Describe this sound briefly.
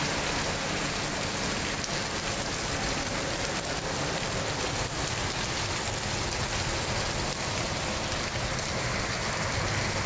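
Moderate rain falling steadily: an even, continuous hiss of raindrops on the ground and surroundings.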